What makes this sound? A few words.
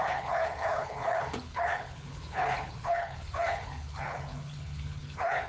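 dog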